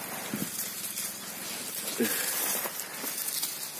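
Dry, fallen pine needles and leaves rustling and crackling underfoot as someone moves among the cardamom stalks: a soft, continuous crunchy hiss.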